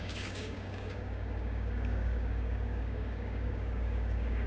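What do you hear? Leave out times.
A steady low rumble, like a running engine.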